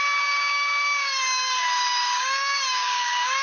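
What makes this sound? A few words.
planer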